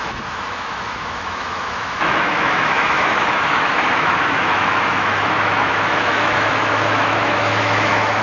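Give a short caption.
Jet engine noise from an Airbus A380 on the ground.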